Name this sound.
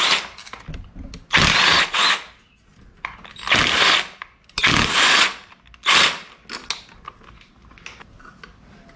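impact wrench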